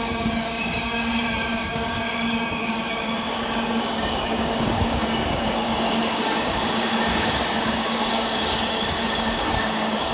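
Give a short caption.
Empty container flat wagons of an intermodal freight train rolling past at speed: a steady rumble of wheels on rail, with several held tones ringing above it.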